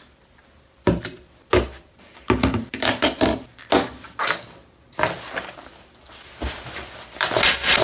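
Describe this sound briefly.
Clothes rustling and a zipper as a backpack is packed by hand.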